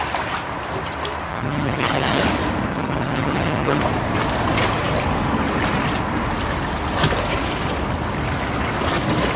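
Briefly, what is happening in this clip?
Choppy river water splashing and slapping against granite embankment steps.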